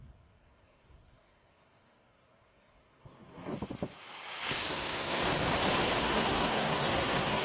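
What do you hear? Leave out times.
A 54 mm experimental solid rocket motor with titanium-chip sparky propellant, in a regressive grain design, is static-fired.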